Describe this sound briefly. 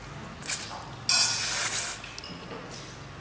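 Spicy instant noodles being slurped and chewed close to the microphone: a series of short wet slurps.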